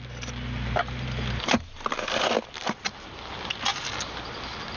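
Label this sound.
knocks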